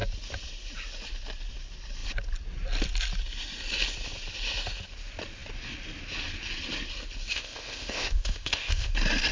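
Wind buffeting the action camera's microphone, with a low rumble, while a snowboard scrapes and slides over the snow; the hiss swells a couple of times and there are a few light knocks.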